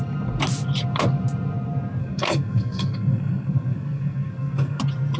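Cabin noise inside a moving Toyota Corolla Hybrid: a steady low rumble, with irregular sharp clicks scattered through it, a few of them louder about one and two seconds in.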